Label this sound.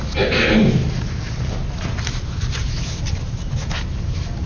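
room tone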